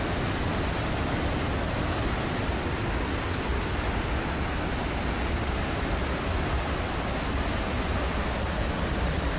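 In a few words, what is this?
waterfall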